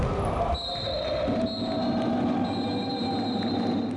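Futsal match sounds in an echoing sports hall: the ball being kicked and bouncing on the wooden court, with players' voices. A steady high tone runs underneath from about a second in.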